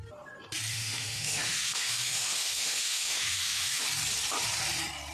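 Potato sticks frying in hot oil in a pan: a loud sizzling hiss that starts suddenly about half a second in and eases off near the end.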